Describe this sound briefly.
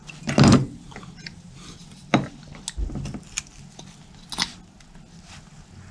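Small carving knife slicing and paring basswood by hand.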